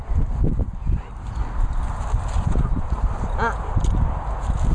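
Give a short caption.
Dogs moving about on grass.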